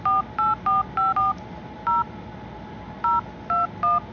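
Touch-tone phone keypad beeps as a phone number is dialed: nine short dual-tone beeps, five in quick succession, a single one, then three more.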